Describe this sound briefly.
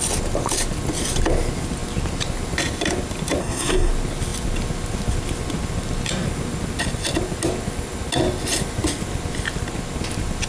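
Allen wrench working the muffler bolts of an Echo SRM-230 trimmer as the muffler is bolted back on: faint, irregular metal clicks and light scrapes, with a few sharper taps.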